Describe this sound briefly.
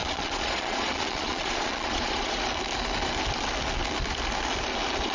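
Plastic toy bus pushed by hand along a rough concrete ledge, giving a steady whirring rumble that holds at an even level throughout.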